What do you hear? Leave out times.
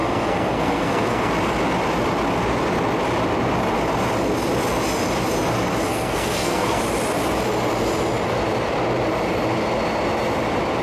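Running noise inside a Tokyo Metro 07 series subway car travelling through the tunnel: a loud, steady rumble of wheels on rail.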